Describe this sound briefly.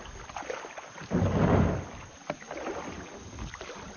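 Kayak paddle strokes splashing.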